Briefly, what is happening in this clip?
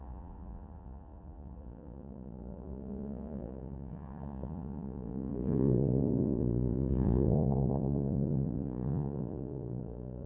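A car driving along a street: engine hum and road noise.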